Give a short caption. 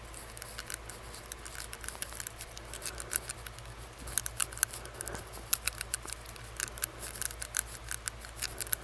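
Rapid, irregular wet clicking of a metal tongue ring against the teeth, made right at a microphone held to the mouth behind a face mask.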